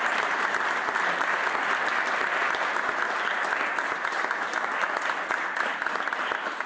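A chamber full of people applauding: steady dense clapping that dies away at the very end.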